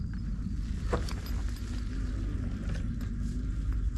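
Himiway Cruiser fat-tyre e-bike being ridden under motor power: a steady low rumble from the ride, with a few short clicks and rattles, one about a second in.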